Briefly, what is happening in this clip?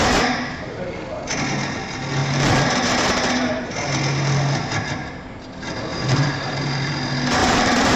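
Wood lathe spinning a bird mouth vase blank while a turning tool cuts into it: a steady motor hum with repeated surges of cutting noise as the tool bites and shavings come off.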